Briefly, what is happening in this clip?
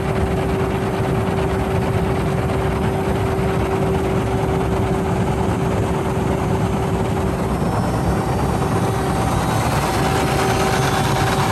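Car wash friction brushes with black foam-cloth wraps spinning and slapping against a car body, over a steady motor hum.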